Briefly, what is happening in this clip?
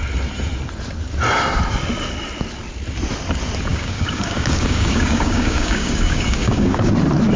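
Knolly mountain bike rolling fast down a dirt singletrack: tyre rumble, chain and frame rattle and wind on the microphone.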